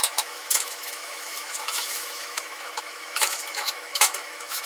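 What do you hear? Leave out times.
Cookware clatter: a ladle and spatula knocking and scraping against a frying pan and its lid in a string of sharp clicks as simmering chicken and egg are scooped out, over a steady simmering hiss.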